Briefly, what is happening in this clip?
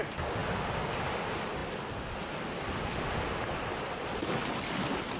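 Ocean surf washing in steadily, with wind rumbling on the microphone.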